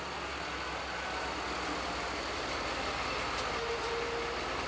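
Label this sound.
backup alarm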